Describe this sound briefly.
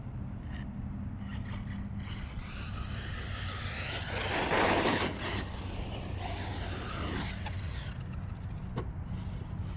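Brushless motor of a 6S Arrma RC basher truck whining up and down in three main bursts of throttle, with dirt crunching and rattling under the tyres between them.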